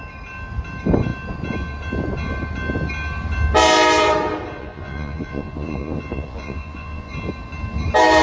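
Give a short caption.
Freight locomotive horn on a CSX intermodal train.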